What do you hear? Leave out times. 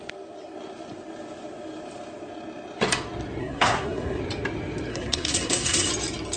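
Woodpecker pellet boiler running with a steady hum.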